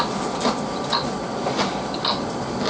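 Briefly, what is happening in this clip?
Close-miked chewing.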